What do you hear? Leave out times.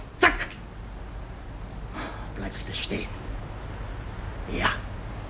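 Crickets chirping in a fast, even, high pulse that runs on steadily, with a few short knocks and rustles of movement.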